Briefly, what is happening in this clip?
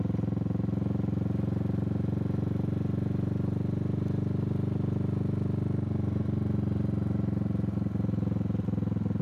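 Buell Blast 500 motorcycle's single-cylinder engine running steadily while riding at low speed.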